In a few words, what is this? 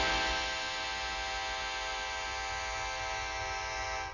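train horn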